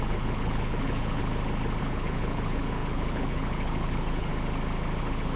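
A vehicle engine running steadily, an even low hum.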